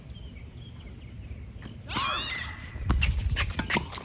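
Sounds of play on an outdoor hard tennis court: a short, high, wavering call about two seconds in, then from about three seconds in a quick run of sharp taps and knocks from footsteps and ball and racket strikes.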